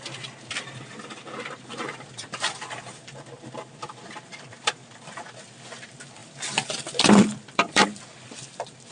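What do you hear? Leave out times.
Rustling and handling noises from hands working with materials, coming in irregular bursts.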